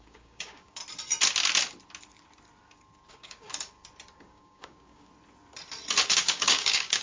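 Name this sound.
coin pusher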